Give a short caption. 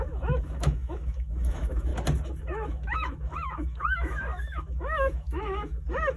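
Three-day-old Jindo puppies squeaking and whimpering in many short, rising-and-falling cries, several at once and without a break.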